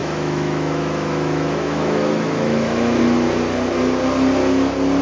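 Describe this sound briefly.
Carbureted engine fitted with a double-pumper (mechanical-secondary) carburetor, running under full load on an engine dyno and climbing steadily in revs through a power pull.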